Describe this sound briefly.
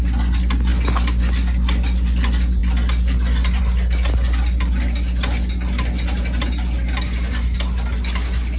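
Howard Miller Jennison triple-chime wall clock's mechanical, key-wound pendulum movement ticking steadily and evenly, with no chime. A steady low hum runs underneath.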